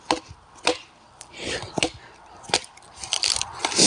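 A hatchet blade set in a stick of kindling, knocked down onto a wooden chopping block: four sharp wooden knocks about half a second to a second apart, driving the blade into the stick to split it.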